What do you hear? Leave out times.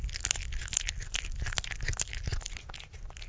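A kitten chewing chunks of beef from a bowl: a dense, irregular stream of quick wet clicks and smacks from its mouth.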